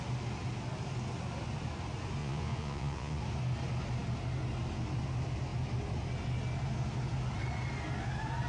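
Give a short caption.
Steady low hum of a lowrider car running as its hydraulic suspension lifts the front end.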